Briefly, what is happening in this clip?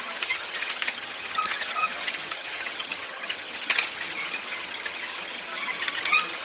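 A pack of mountain bikes rides past on grass under a steady rushing noise, with scattered short high-pitched calls and a few sharp clicks.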